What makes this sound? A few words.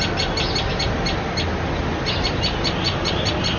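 tailorbird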